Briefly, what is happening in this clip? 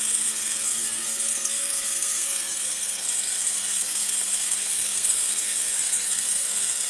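Belt grinder running, grinding the bevel of a hardened steel knife blade held in a jig against the abrasive belt: a steady motor hum under a loud grinding hiss.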